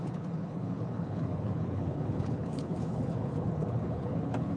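A car driving, heard from inside the cabin: a steady low rumble of engine and road noise, with a few faint ticks.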